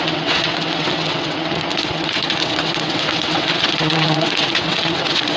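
A swarm of honey bees buzzing at the hive as a steady low hum, with scattered crackles and clicks over it.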